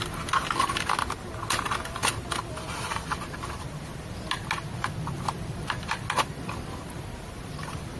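Sharp plastic clicks and snaps from a handheld drone remote controller being unfolded, its fold-out antennas and grips swinging into place. The clicks come in two clusters, one about half a second in and another about four and a half seconds in.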